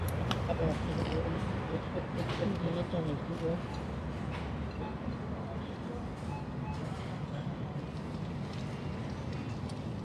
Wollankstraße, Berlin, Deutschland - Wollankstraße, Berlin - cosy talk about ancient times in front of a supermarket bread shop
Wollankstraße, Berlin - cosy talk about ancient times in front of a supermarket bread shop. Three elderly residents talk about the games they used to play outside on the streets when they were children. They conclude that increased road traffic may be one of the reasons why hopscotch, whip tops and kites are mostly outdated among children nowadays.
[I used the Hi-MD-recorder Sony MZ-NH900 with external microphone Beyerdynamic MCE 82]
Wollankstraße, Berlin - Gespräch über vergangene Zeiten, vor dem Bäcker des Supermarkts. Drei ältere Einwohner erinnern sich an die Spiele, die sie als Kinder draußen auf den Straßen spielten. Die heutigen Kinder tun ihnen leid: Sicher liege es auch am gestiegenen Verkehrsaufkommen, dass Hopse, Trieseln und Drachensteigen nun weitgehend der Vergangenheit angehören.
[Aufgenommen mit Hi-MD-recorder Sony MZ-NH900 und externem Mikrophon Beyerdynamic MCE 82]
Berlin, Germany, 13 October 2012